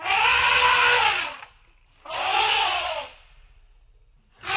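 An animal calling three times, each call about a second long, rising and then falling in pitch, with short pauses between.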